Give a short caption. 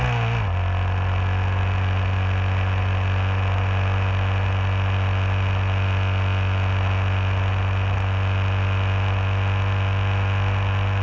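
Yamaha 135LC underbone motorcycle's single-cylinder engine cruising at steady speed under loud wind rush.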